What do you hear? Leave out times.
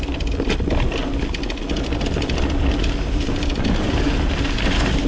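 Mountain bike riding down a dirt trail: a constant rumble of tyres and rattling bike, broken by many sharp knocks.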